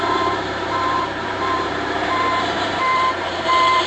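Heavy machine's reversing or travel alarm beeping steadily, about one beep every 0.7 seconds, over a diesel engine running.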